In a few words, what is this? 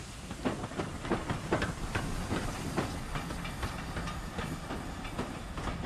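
train wheels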